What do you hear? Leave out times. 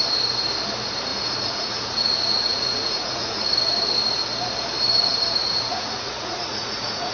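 Night chorus of autumn insects (crickets, bell crickets, pine crickets and Mecopoda katydids) in a steady high ringing trill that swells now and then.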